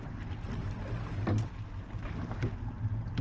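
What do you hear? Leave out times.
Fishing boat's engine idling with a steady low hum, under wind on the microphone and water noise.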